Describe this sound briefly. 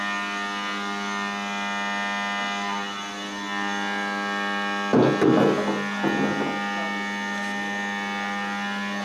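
A steady electrical hum with many overtones.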